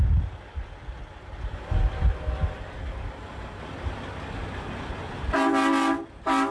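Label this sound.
vehicle horn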